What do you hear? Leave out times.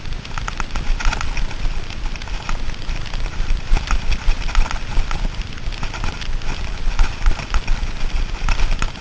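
Mountain bike rattling over a rough dirt trail: irregular sharp knocks and ticks from the bike and camera jolting on bumps, over a steady low rumble of tyres and wind on the microphone.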